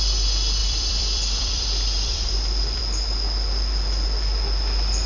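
Jungle-floor ambience: a steady high-pitched insect trill, with a few faint short chirps scattered through it.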